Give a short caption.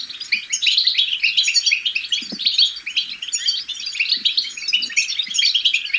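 European goldfinches babbling: a fast, unbroken stream of high twittering chirps and trills.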